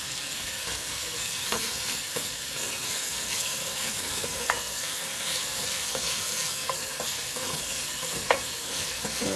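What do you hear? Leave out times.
Chicken pieces frying in oil in a pan, sizzling steadily, with a utensil stirring and scraping against the pan now and then.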